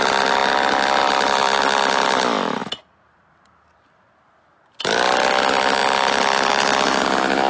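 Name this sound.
chainsaw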